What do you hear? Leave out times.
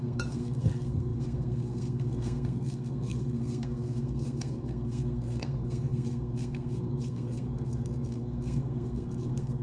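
Soft squishing and patting of raw ground beef being pressed and shaped into oval patties by hand, with scattered faint ticks. A steady low hum runs underneath throughout.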